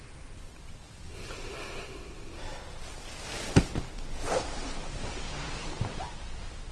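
A heavy breath, then rustling clothes and a sharp click about three and a half seconds in as a man shifts forward on a couch, with a few faint ticks after.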